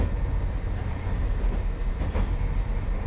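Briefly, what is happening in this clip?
Hankai Tramway streetcar running along the track, heard from inside the car: a steady low rumble with irregular clacks of the wheels over rail joints.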